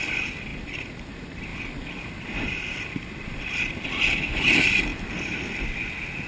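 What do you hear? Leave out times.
The brushless electric motor of a Maverick Strada XT Evo S RC truck, a Turnigy Trackstar 3520KV, whirring faintly. It swells and fades in several throttle bursts as the truck drives over loose dirt.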